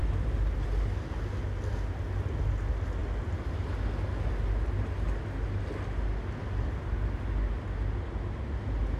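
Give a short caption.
Wind rumbling on the microphone over the wash of inlet water.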